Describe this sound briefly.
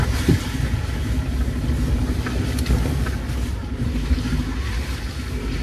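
A vehicle engine running steadily at low speed, a heavy low drone.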